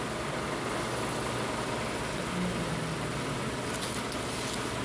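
Steady background noise of a restaurant dining room, an even hum and murmur, with a faint voice briefly in the middle.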